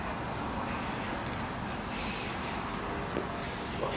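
Steady rushing noise of passing road traffic, with a faint click about three and a half seconds in.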